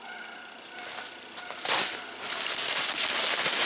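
Footsteps crunching in snow, starting about two seconds in and growing louder.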